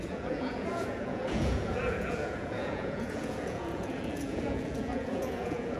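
Indistinct talking of several people in a large indoor hall, no words clear, with a single low thump a little under one and a half seconds in.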